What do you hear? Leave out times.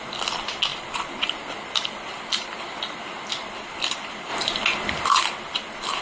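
Close-up eating sounds of a person eating rice and curry by hand: wet chewing, lip smacks and many small mouth clicks.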